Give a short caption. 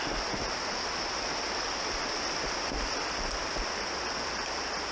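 Small snow-banked mountain trout stream rushing steadily over rocks.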